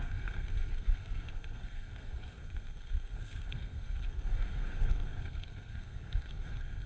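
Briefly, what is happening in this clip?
Mountain bike riding downhill, with wind buffeting the microphone over the tyres rumbling and the frame rattling on gravel. Sharp knocks come as the bike jolts over bumps.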